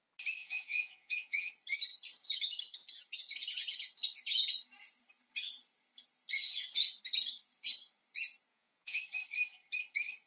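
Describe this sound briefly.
Lovebirds chattering.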